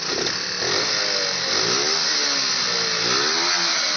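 Sundown Max 125cc single-cylinder four-stroke motorcycle engine being revved by hand at the throttle, its pitch rising and falling three times above idle.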